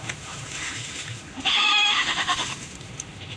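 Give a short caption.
Goats bleating.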